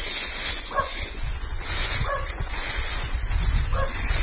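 A dog barking, short single barks a second or two apart, over a steady high hiss and a low rumble.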